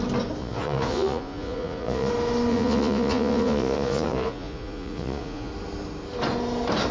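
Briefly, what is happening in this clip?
Hydraulic cement brick-making machine running a molding cycle over a steady motor hum.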